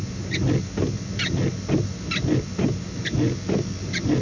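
Car windshield wipers sweeping back and forth on wet glass, with a short squeak about once a second, over the steady hum of the car's idling engine.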